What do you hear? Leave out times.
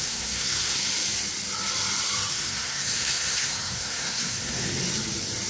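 A rolled patishapta crepe frying in a nonstick pan, sizzling faintly and steadily as it browns. A few light clicks come from a wooden spatula pressing and turning it.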